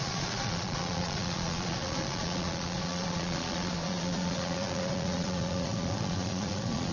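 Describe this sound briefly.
Twin-engine business jet's rear-mounted turbofans running steadily as it taxis: a constant rush of engine noise with a thin, steady whine.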